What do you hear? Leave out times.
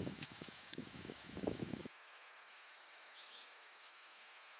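Steady, high-pitched shrilling chorus of insects, with a few short knocks scattered through it.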